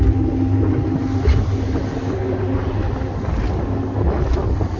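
The 115 hp Yamaha outboard on a Carolina Skiff running at speed, a steady engine note under the rush of wind on the microphone and water along the hull. The hull knocks sharply against the chop a few times.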